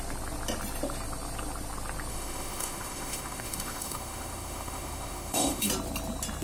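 Water poured in a thin stream from a mixer jar into a metal pan of simmering coconut-dal gravy. About five and a half seconds in comes a sharp clink, the loudest sound, followed by a few lighter clinks.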